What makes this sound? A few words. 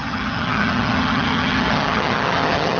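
wind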